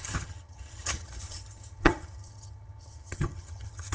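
A deck of tarot cards being shuffled and handled by hand: soft rustling and card noise, with two sharper knocks about two and three and a half seconds in.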